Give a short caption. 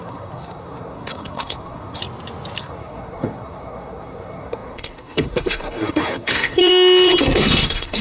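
Keys jangling and metal clicks and clatter from a steering-wheel lock bar being handled and fitted on a truck's steering wheel.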